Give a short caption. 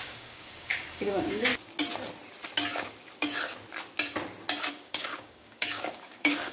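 A steel spoon scraping and knocking against a metal kadai as soya chunks are stirred and sautéed, with a light sizzle.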